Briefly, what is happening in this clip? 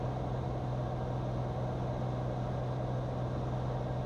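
Cirrus SR22's six-cylinder piston engine and propeller droning steadily in flight, heard inside the cabin.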